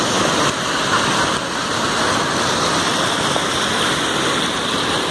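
Waterfall: water pouring over a rock ledge into a churning pool, a steady rushing.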